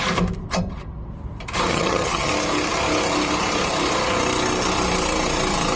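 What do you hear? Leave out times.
Handheld power tool run in a few short bursts.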